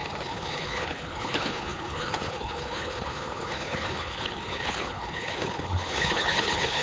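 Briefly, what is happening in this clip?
Small RC crawler driving over rough ground: its stock 180-size brushed motor and gearbox whining, with scattered clicks and rattles.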